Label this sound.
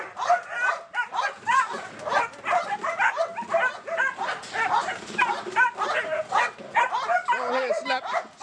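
dog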